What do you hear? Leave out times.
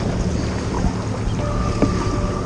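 Water lapping against the hull of a sit-on-top kayak on calm sea, with wind on the microphone.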